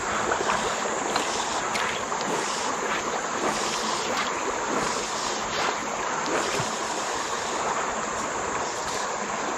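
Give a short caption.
Steady rush of the Little Red River's current over shallow riffles. A faint, steady high-pitched hiss sits above it.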